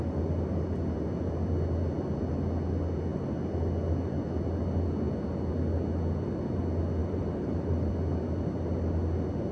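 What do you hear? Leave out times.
Cabin noise of an Embraer ERJ-145 regional jet: a steady rumble from its rear-mounted Rolls-Royce AE3007 turbofans and airflow, with faint high whining tones over it.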